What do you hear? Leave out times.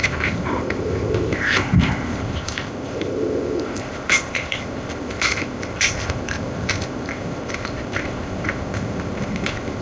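Scattered small clicks and taps of plastic parts and a small screwdriver as a toy racing car's plastic chassis is taken apart by hand, irregular and quiet.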